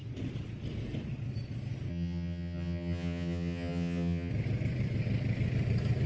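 A road vehicle's engine running with a steady low hum, growing louder as it approaches and loudest near the end.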